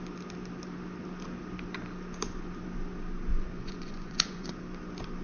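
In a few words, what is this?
razor blade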